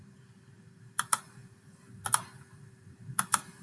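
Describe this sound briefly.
Computer mouse clicking.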